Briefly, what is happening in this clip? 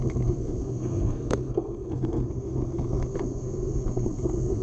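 Mountain bike being ridden along a dirt trail: a steady rumble of tyres over the ground, with scattered sharp clicks and rattles from the bike over bumps.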